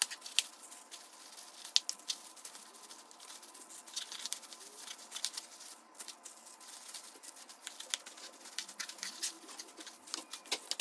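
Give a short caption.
Seasoned pork back ribs being handled with a plastic-gloved hand: soft wet squishing and slapping as oil and spice rub are worked into the meat and the pieces are laid into a glass baking dish.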